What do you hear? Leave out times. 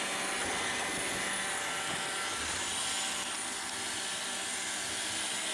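Roomba robot vacuum running, heard from on top of it: a steady whir of its vacuum motor and brushes, with a few short knocks.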